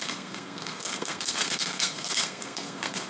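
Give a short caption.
Magic: The Gathering cards and booster-pack wrapper being handled: irregular crinkling rustles and small sharp clicks.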